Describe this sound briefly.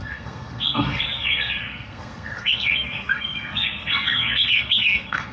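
Caged red-whiskered bulbuls singing in bursts of quick chirping phrases.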